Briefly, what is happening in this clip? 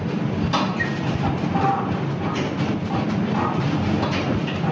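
Small narrow-gauge steam locomotive running, heard from its footplate.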